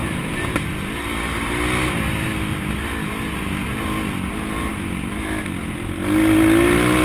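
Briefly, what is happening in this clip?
Pit bike's small single-cylinder engine pulling along a dirt trail, heard close up from the rider's helmet. The pitch rises and falls with the throttle.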